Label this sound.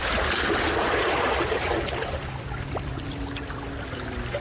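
water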